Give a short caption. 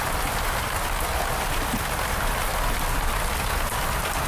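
Steady rain falling on garden surfaces, with scattered drips ticking.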